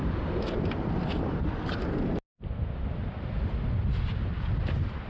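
Wind buffeting the microphone with a low rumble, with a few faint clicks over it. The sound drops out completely for a moment a little under halfway through, at an edit cut.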